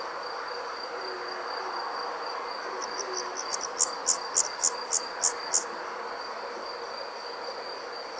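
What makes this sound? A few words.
insect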